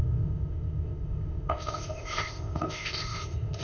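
Whole coriander seeds, cumin seeds and black peppercorns being dry-roasted without oil and stirred with a wooden spatula: the seeds scrape and rattle over the pan from a little before halfway on, with one sharp click. A steady low hum runs underneath.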